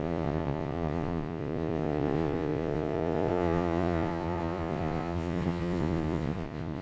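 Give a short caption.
Mazda MX-5 NC's 2.5-litre engine heard from inside the cabin, climbing in pitch under full throttle several times, with the revs dropping at each shift or lift, and a rougher stretch of road and tyre noise while it slows for a corner.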